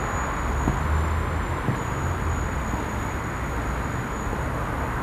Berlin, Plänterwald station - station walk
walk in s-bahn station Plänterwald, vietnamese flower sellers talking, escalator, elevator, hall ambience. this station seems to be out of service, very few people around